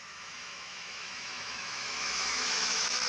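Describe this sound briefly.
A motor vehicle passing by.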